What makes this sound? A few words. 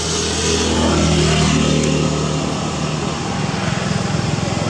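vehicle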